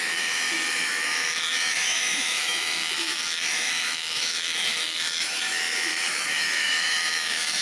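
Cordless electric pet clipper buzzing steadily as it trims the hair between a dog's paw pads, with a brief dip in level about five seconds in.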